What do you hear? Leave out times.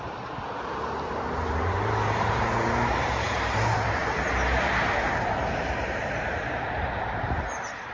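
A vehicle passes by.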